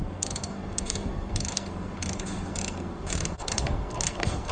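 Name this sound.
hand tool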